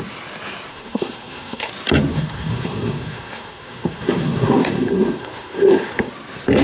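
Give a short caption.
Handling noise from a VHS tape in its clear plastic cover being turned over in the hands: plastic rubbing and rustling.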